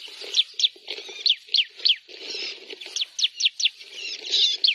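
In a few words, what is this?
bird call recording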